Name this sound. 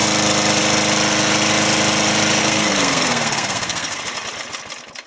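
motor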